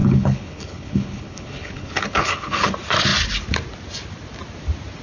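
A square sheet of origami paper being handled: light taps and crinkles at the start, then a louder run of rustling and crackling from about two seconds in as the folded sheet is opened out and turned over, dying away near four seconds.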